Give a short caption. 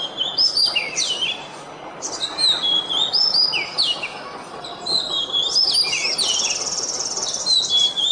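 Oriental magpie-robin (kacer) singing a continuous run of varied, clear whistled phrases. A buzzy rattling trill breaks in several times.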